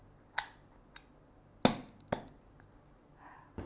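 Stainless-steel blind filter basket being fitted into an espresso machine portafilter: a few sharp metallic clicks, the loudest about two seconds in.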